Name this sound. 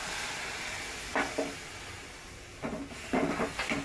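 frying pan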